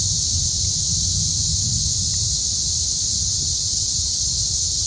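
Steady chorus of insects in the woods, a continuous high-pitched drone with no breaks, over a low rumble.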